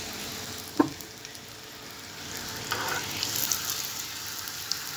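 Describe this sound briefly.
Papad frying in a pan: a faint, steady sizzle with scattered light clicks and scrapes as a spatula turns the papad.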